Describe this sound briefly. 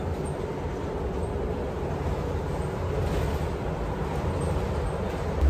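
Old Ford E350 shuttle bus under way, heard from inside the cab.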